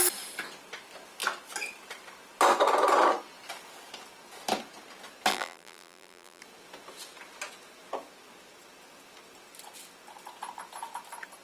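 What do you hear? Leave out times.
Shardor CG638B blade coffee grinder running.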